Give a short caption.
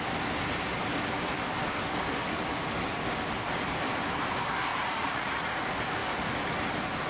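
Steady engine and road noise heard from inside a truck cab cruising along a highway, an even roar with no sudden changes.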